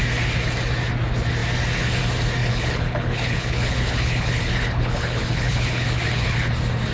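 Steady low hum of running laboratory equipment under an even hiss that swells and fades every couple of seconds.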